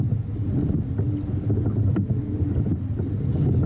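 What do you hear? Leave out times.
Wind rumbling on the microphone of a camera mounted on a kayak at sea, a steady low buffeting, with a few faint knocks.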